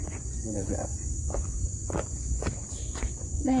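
Footsteps on a grassy dirt path, a few soft separate steps in the second half, over a steady high chirring of insects. A voice is heard faintly about a second in.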